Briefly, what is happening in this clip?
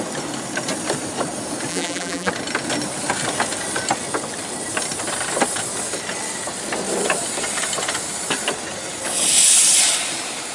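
Fairbourne Railway's miniature steam locomotive No. 759 moving slowly, a low rumble with many light clicks and knocks.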